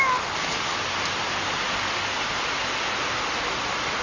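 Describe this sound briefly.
Tabby tomcats in a territorial standoff yowling.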